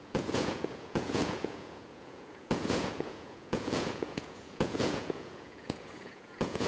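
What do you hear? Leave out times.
30 mm (1.2-inch) consumer firework cake firing shot after shot.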